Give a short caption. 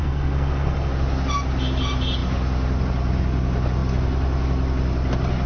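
Tata 3118 truck's diesel engine running under way, heard from inside the cab, with road noise.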